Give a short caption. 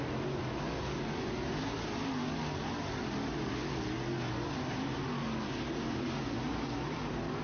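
Dirt-track race car engines running laps around the oval: a loud, continuous engine drone whose pitch rises and falls as the cars go around.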